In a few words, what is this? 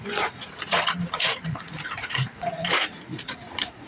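makeup handling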